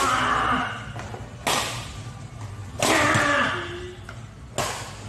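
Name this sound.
badminton racket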